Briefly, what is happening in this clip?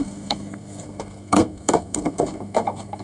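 Irregular clicks, taps and light rustles of handling and movement: about a dozen short sharp ticks and knocks.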